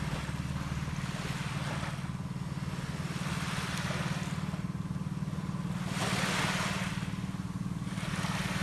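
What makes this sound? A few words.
ocean waves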